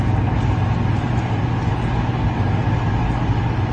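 Steady low background hum with faint even noise, with no distinct knocks or clicks.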